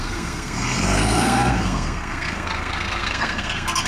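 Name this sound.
forklift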